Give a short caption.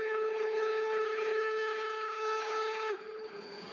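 Steam locomotive whistle blowing long steady blasts.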